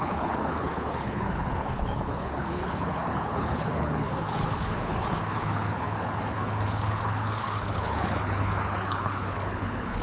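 Steady road traffic noise with a low engine hum that grows stronger in the middle.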